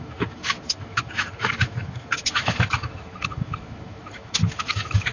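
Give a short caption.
Irregular clicks, knocks and light scrapes of a metal power-supply case and circuit board being handled and taken apart with a screwdriver.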